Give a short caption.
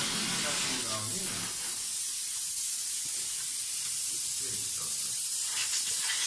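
Spray-foam insulation gun hissing as it jets polyurethane foam onto a wall, a steady hiss that surges louder at moments.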